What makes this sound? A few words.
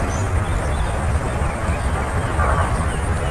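bird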